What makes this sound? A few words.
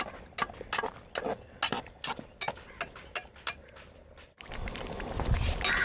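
simmering curry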